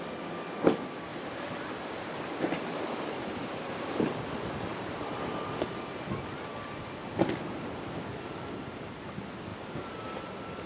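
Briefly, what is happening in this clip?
Surf and choppy waves washing, with wind buffeting the microphone. About nine sharp knocks stand out over it.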